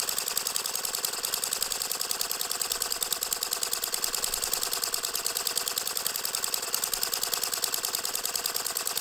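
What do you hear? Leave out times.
Hoglet model V-twin internal-combustion engine running steadily, a fast, even stream of firing pulses with no misses.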